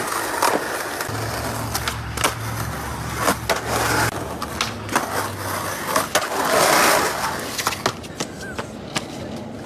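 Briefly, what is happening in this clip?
Skateboard on concrete: wheels rolling, with many sharp pops and clacks as the board is snapped, lands and strikes ledges, at uneven intervals.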